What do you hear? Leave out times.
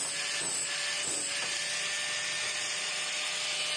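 Angle grinder running with a steady whine, its disc grinding the steel teeth of a band saw blade to sharpen them.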